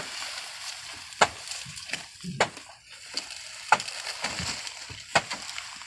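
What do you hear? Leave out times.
Dry cut sugarcane stalks and leaves rustling and crackling as bundles are handled and tossed onto a loaded truck.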